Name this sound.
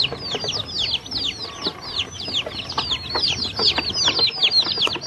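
chicks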